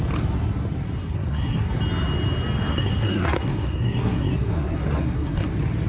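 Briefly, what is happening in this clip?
Motorcycle engine running steadily while riding, a dense low rumble heard from the rider's seat.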